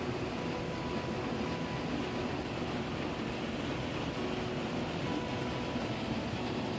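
Small waterfall: water pouring steadily down a narrow rock chute into a pool, an even, continuous rush with no breaks.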